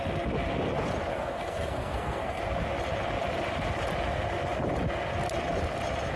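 Wind rushing over the microphone and tyre noise from a 2500-watt electric scooter riding along, with a steady whine underneath. A few knocks come as it rolls over bumps, the clearest about four and a half seconds in.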